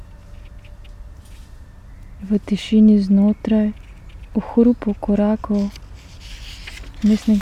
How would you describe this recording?
opraskane dlani, trenutki brezskrbnega, sladkega veselja, v tišini znotraj, v hrupu korakov mestnega vrveža, kje si danes, tišina? najboljša moja, gosto se sipaš nad praprotjo visokega poletja